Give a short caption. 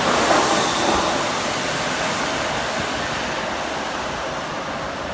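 Keikyu 600 series electric train pulling out of an underground station. The motors give a whine that rises in pitch as it gathers speed, over the growing rumble and clatter of wheels on rail.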